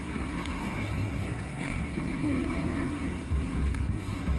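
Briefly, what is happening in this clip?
Can-Am Outlander XXC ATV engine running under constantly changing throttle, its pitch rising and falling as the rider works the trail.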